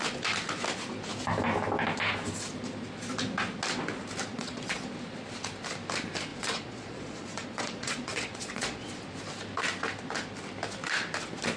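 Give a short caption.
Tarot cards being shuffled and handled by hand: irregular papery flicks and clicks.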